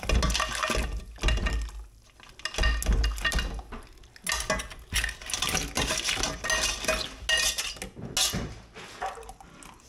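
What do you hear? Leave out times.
Crab stock being strained: broth and boiled crab shells poured from a stainless steel pot into a wire mesh strainer, with liquid splashing, shells rattling and metal clinking against metal in irregular bursts.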